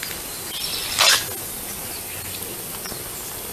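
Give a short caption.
Foil-faced plastic flexible dryer vent duct burning: a soft, steady crackle and hiss of the flame with a few sharp pops.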